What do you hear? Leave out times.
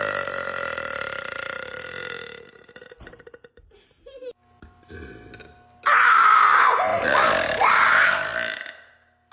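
A woman's long, loud burps.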